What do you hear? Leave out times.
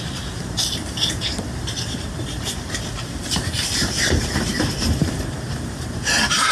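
Small puppies scuffling about on a wooden deck, with light clicks, knocks and footsteps under a steady low hum.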